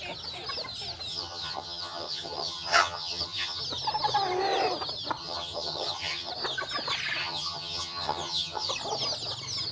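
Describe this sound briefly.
Chickens feeding: chicks peeping non-stop in a dense, high chorus.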